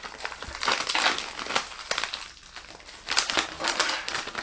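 Crinkling packaging being unwrapped by hand as a blind-packaged plush toy is opened: a rapid run of crackles with a brief lull about halfway through.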